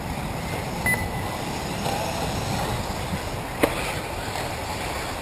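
Steady low open-air rumble, with one sharp click about three and a half seconds in.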